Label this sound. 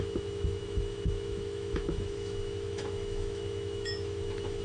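electrical hum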